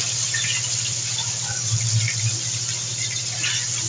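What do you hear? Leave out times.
Chicken pieces deep-frying in hot oil in a wok: a steady sizzle with scattered crackles and pops.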